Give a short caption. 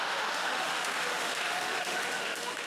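Large theatre audience applauding and laughing.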